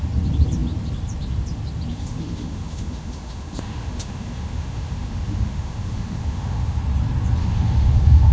Summer Storm in Valencia
Sound hunter from Valencia, Spain